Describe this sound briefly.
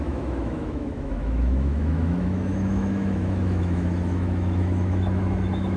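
Caterpillar D9T bulldozer's diesel engine running hard with a steady, deep note.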